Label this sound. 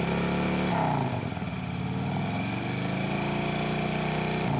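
motorcycle engine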